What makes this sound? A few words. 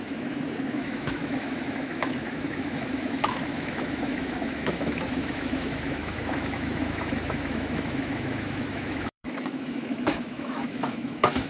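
stream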